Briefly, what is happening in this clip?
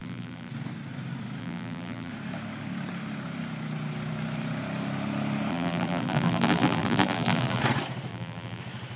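ATV engine running and rising and falling in pitch as the quad pushes snow with a front-mounted plow blade, with a scraping hiss from the blade and a few sharp knocks.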